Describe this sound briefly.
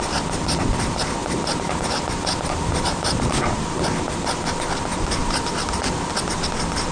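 Fountain pen nib scratching across journal paper in continuous handwriting, a quick run of fine strokes with a few sharper ticks as the nib meets or leaves the page.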